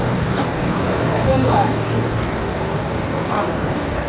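Voices talking in the background over a steady low rumble of road traffic. A low hum eases off about halfway through.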